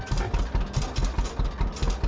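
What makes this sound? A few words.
tractor engine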